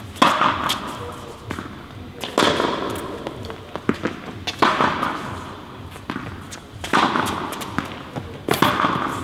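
Tennis rally on an indoor court: five sharp racket-on-ball hits about two seconds apart, each ringing on in the hall's echo, with softer ball bounces between them.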